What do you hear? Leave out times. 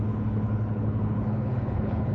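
Diesel tractor engine running steadily.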